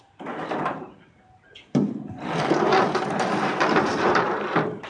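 Steel wire rope being hauled and dragged over a barge's steel deck: a short scrape near the start, then a louder, rattling scrape that starts sharply about one and a half seconds in and lasts nearly three seconds.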